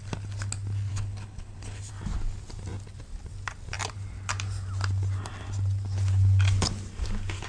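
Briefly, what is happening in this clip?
Scattered sharp plastic clicks and rustling handling noise as a GoPro and its J-hook mount are fitted together by hand close to the microphone, over a steady low hum.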